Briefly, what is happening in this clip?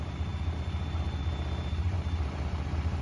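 KTM Duke 390's single-cylinder engine starting up and settling into a steady idle on its standard exhaust, a little bit quiet for a single.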